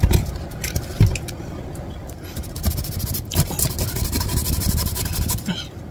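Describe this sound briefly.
Knife cutting and scraping the tough skin off a whole pineapple: irregular crunching strokes through the rind and knocks on the cutting board.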